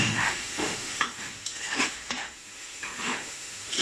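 A perforated steel spoon stirring and scraping tomatoes and onion masala around a pot, in repeated strokes two or three times a second, over the steady sizzle of the masala frying in oil.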